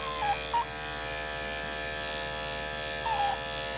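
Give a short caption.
Electric dog-grooming clippers humming steadily as they cut through the dog's coat. The dog gives a few short, high, falling whines.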